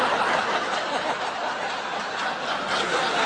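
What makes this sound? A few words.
audience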